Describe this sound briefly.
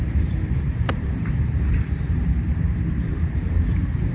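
Golf club striking the ball on a full swing.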